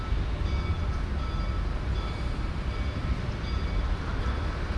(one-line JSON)
{"title": "cologne, karthäuser wall, bell of nearby cloister and traffic", "date": "2009-08-02 15:18:00", "description": "cloister bells vanishing in the street traffic\nsoundmap nrw: social ambiences/ listen to the people in & outdoor topographic field recordings", "latitude": "50.92", "longitude": "6.96", "altitude": "53", "timezone": "Europe/Berlin"}